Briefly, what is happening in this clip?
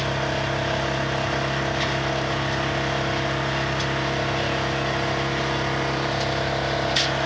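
Vermeer BC1000 brush chipper running steadily at speed.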